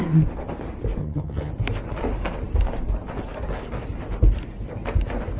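Yorkshire terrier rolling and rubbing itself along a rug after a bath: irregular scuffing and scratching of damp fur and paws on the carpet, with a few soft thumps, the loudest about four seconds in.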